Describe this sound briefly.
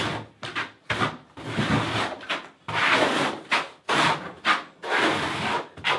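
Steel hand trowel scraping loose thin-set mortar across a plywood subfloor in repeated uneven strokes, working it in as a burn coat.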